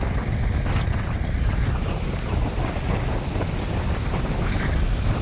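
Strong storm wind buffeting the microphone in a loud, low, churning rumble, over lake waves washing and splashing against the rocks of a stone jetty.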